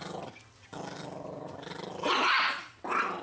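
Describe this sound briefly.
A Chihuahua growls protectively over a T-bone steak bone, a low, rattling growl.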